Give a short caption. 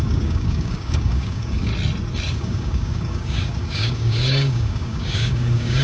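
A 4x4 SUV's engine revving up and down in repeated swells as it claws at a steep dirt slope.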